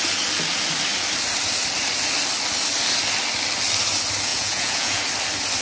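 Sliced button mushrooms and porcini sizzling in oil in a frying pan, a steady loud hiss that starts as the porcini go in.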